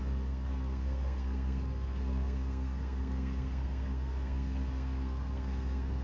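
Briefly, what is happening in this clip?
Hunter 356 sailboat's inboard diesel engine running steadily under power, a constant low drone with even tones above it, over a hiss of water and wind.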